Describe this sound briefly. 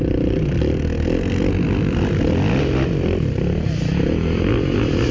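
Dirt bike engine running hard under throttle, its pitch rising and falling again and again with a few sudden drops.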